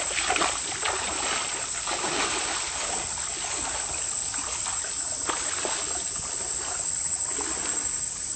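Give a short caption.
Water sloshing and splashing irregularly as someone wades through a shallow stream, over the stream's steady flow.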